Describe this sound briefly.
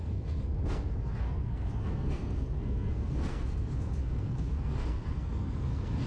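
Vintage Malaxa diesel railcar under way, heard from inside the car.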